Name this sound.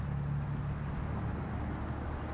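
traffic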